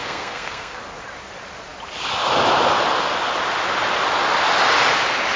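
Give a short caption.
Ocean waves washing onto a shore.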